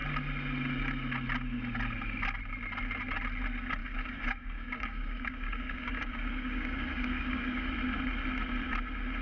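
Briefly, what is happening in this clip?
Honda Hornet motorcycle's inline-four engine ridden through city streets.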